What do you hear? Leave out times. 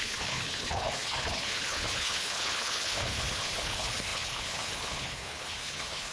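Fish deep-frying in a large aluminium pot of hot oil over a propane burner.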